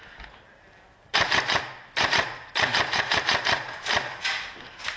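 Airsoft electric rifle, a Systema PTW M4A1, firing: sharp rapid clicking shots in several short bursts and a few single shots, starting about one and a half seconds in.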